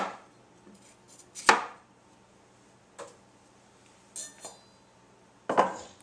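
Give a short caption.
Chef's knife cutting a pepper on a wooden cutting board: four sharp knocks of the blade striking the board.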